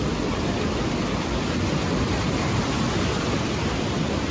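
Steady, even rush of surf washing up onto a sandy shore.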